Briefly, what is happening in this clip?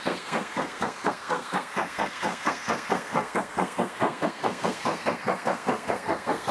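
Steam locomotive working hard on the approach, its exhaust beating in quick, even chuffs that grow louder as it nears.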